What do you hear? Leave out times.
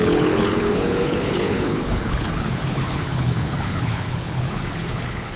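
City street traffic.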